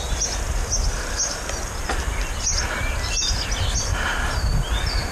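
Small birds chirping and twittering in short calls over a steady low rumble of wind and road noise from a moving bicycle. The rumble grows stronger near the end.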